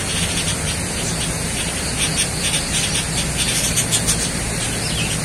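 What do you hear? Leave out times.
Insects chirring steadily in a high pitch.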